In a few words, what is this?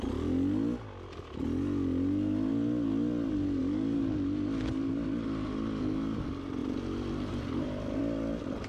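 dirt bike engine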